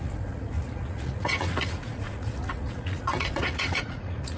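Metal spoon pressing and spreading pasta in a glass baking dish, clinking and scraping against the glass in two short clusters, a little under one and a half seconds in and again around three seconds in. A steady low hum runs underneath.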